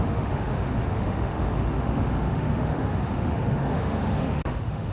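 Steady city street traffic: cars and motorbikes passing in a continuous rumble. Near the end it drops suddenly to a quieter sound.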